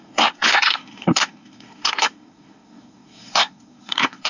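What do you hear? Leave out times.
Fishing tackle being handled and sorted by hand.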